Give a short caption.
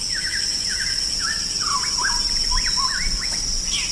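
Forest birds calling: many short chirps and whistles scattered throughout, over a steady high-pitched insect drone.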